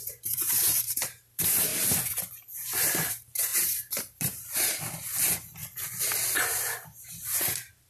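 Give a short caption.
Fabric and a sports bag rustling and scraping in irregular bursts as gear is stuffed into the bag, handled close to the phone's microphone.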